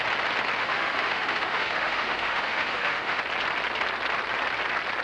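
Studio audience applauding steadily, a dense even clatter of many hands clapping, welcoming a guest onstage.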